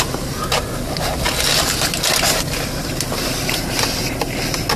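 Eating a Crunchwrap: irregular crinkling and crunching clicks from the wrapper and the crisp filling as it is bitten and chewed, over a steady low car-cabin rumble.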